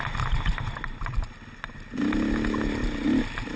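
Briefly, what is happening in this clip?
Enduro dirt bike engine revving up and dropping back again and again as the throttle is opened and shut, with short knocks and rattles from the bike jolting over a rough trail.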